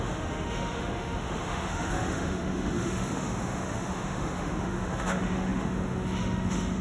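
City street traffic noise, steady, with a low hum that holds through the middle and a few short clicks in the second half.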